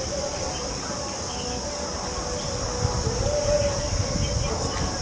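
Steady high-pitched chirring of insects in the open air.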